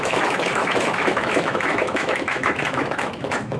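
A small audience applauding, many hands clapping together.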